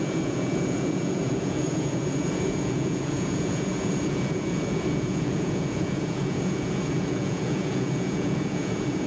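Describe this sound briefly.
Heavy engine running steadily, a constant deep drone with a thin high whine over it.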